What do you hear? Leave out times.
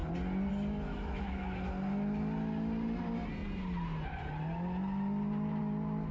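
Toyota AE86 Corolla with a BEAMS four-cylinder engine, drifting on a wet track.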